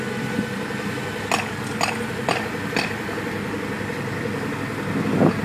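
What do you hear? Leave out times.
Volvo wheel loader's diesel engine running steadily while it drags a levelling beam through the sand bed.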